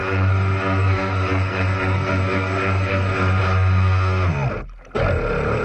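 Radio-controlled bass boat's motor running flat out with a steady buzz, then falling in pitch as the throttle comes off about four seconds in. A duller, noisier sound follows for about a second and a half and cuts off suddenly near the end.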